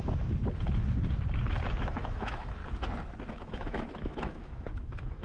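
Wind buffeting an action camera's microphone on a mountain bike riding a dirt singletrack, heard as a heavy low rumble. Frequent short clicks and rattles come from the bike jolting over stones and ruts.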